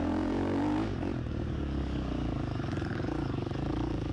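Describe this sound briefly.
Dirt bike engine heard up close from the rider's seat, running loudly with the revs rising and falling continuously as the bike is ridden.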